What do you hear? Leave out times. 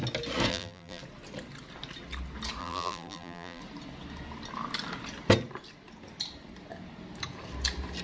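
Close-up eating sounds: chewing and small clicks and taps from bamboo skewers, a plastic platter and a plastic drink bottle being handled.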